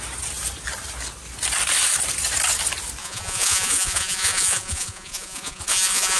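Dry corn leaves and stalks rustling and brushing past as someone walks between the rows of a cornfield, in irregular bursts with footsteps.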